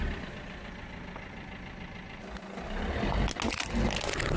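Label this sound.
crushing objects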